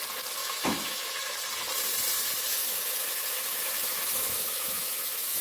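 Tomatoes and spices sizzling in hot oil in a pot, with a knock about a second in. From about two seconds in, a splash of water hits the hot oil and the sizzle turns into a louder hiss of steam as a spatula stirs.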